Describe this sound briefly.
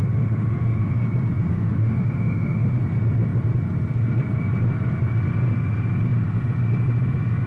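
Lockheed C-5A Galaxy's four turbofan jet engines running as the aircraft rolls on the runway. It is a steady low rumble with a thin high whine that climbs slightly in pitch.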